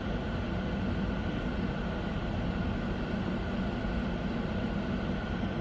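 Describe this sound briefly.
Steady engine and tyre noise of a moving vehicle, heard from inside its cabin as it drives along a road.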